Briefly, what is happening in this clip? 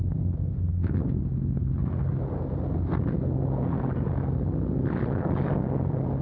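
Steady drone of the Short Stirling's four Bristol Hercules radial engines in flight.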